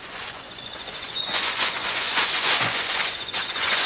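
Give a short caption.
Mantella frogs calling.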